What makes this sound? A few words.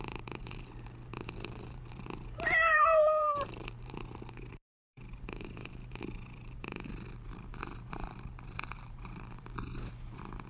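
cat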